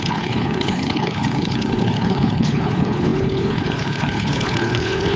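An engine running steadily, its pitch rising twice in the second half.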